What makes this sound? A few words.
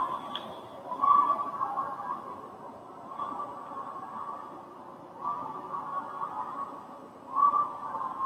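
voice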